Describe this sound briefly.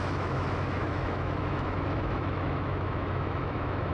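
Steady road traffic noise.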